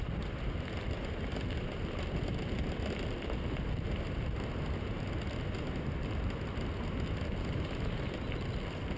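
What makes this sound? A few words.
tyre noise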